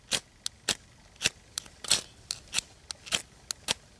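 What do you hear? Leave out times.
Homemade firesteel (ferrocerium rod) scraped again and again, short sharp rasps coming fast and unevenly.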